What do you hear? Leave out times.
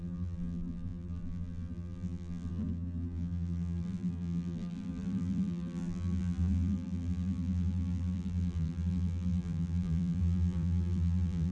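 Turbocharged Acura Integra four-cylinder with an open downpipe being started.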